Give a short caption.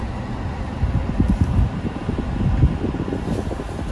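Low road and engine rumble inside a moving car's cabin.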